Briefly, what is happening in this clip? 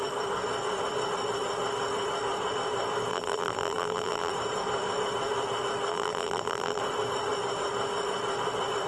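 Sound decoder's diesel locomotive sound playing through a WDG4 model's small onboard speaker while the model stands still: a steady, unchanging running sound with a strong mid-pitched tone and fainter higher tones.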